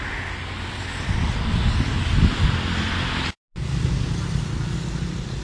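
Boat engine running with a steady low hum, under a rushing haze of wind and water noise. The sound cuts out for a moment a little past halfway.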